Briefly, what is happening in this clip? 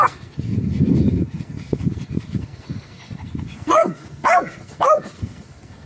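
Puppies playing: about a dozen short, sharp, high yips, often in quick pairs or clusters, with stretches of lower rumbling noise and panting between them.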